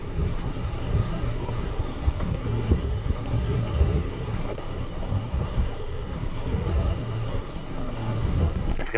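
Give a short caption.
Airbus A320 cockpit noise while taxiing: a steady, loud low rumble from the jet engines at taxi thrust and the rolling airframe, with a few constant high-pitched tones running through it.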